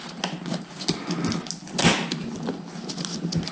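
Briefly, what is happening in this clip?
Hands working the small plastic retaining clips and material of a car seat cover: scattered light clicks and rustling.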